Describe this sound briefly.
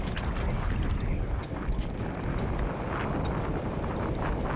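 Wind buffeting the microphone of a camera on a mountain bike riding downhill, mixed with the bike rattling and knocking over a rough dirt trail.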